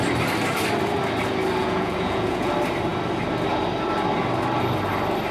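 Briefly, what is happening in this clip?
Scania K280UB bus's 9.3-litre five-cylinder DC9 diesel engine and ZF Ecolife automatic driveline running steadily, heard from inside the passenger cabin.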